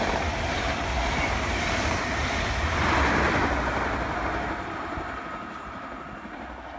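High Speed Train (InterCity 125) passing at speed: steady rolling and rushing of the coaches' wheels on the rails, with the rear Class 43 diesel power car going by loudest about two and a half seconds in. The noise then fades steadily as the train draws away.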